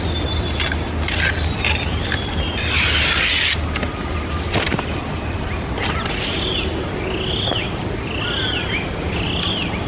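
Outdoor ambience with a bird calling a run of four short, arching notes in the second half, over a steady low hum. About two and a half seconds in, a brief loud rush of noise lasting about a second, and a few faint clicks.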